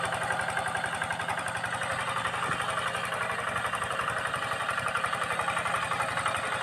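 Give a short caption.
Two-wheel hand tractor's single-cylinder diesel engine running steadily under load while it drags a levelling harrow through dry soil.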